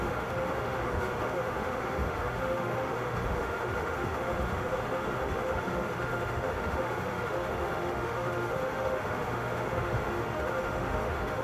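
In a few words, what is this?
drill press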